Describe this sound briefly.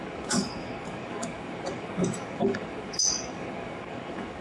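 Chrome shower-valve handle and cover being worked off by hand, metal on metal. First come a few sharp clicks, two of them with a brief high ring.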